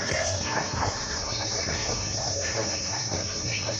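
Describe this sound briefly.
Steady high-pitched drone of crickets, with faint rustling of leafy branches and sticks and a few sharper clicks as the poles of a brush shelter are handled.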